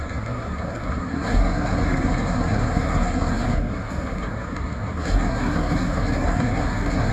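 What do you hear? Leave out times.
1992 Ford F700 bucket truck engine running steadily while it powers the hydraulic aerial boom, which is being swung and raised.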